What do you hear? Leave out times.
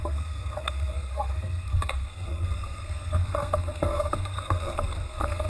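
Wind buffeting the microphone and water rushing along the hull of a J/80 sailboat heeled over and sailing fast through chop.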